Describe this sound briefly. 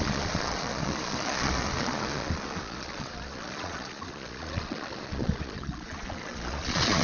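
Sea waves breaking on a shingle beach, the surf swelling and falling back in surges.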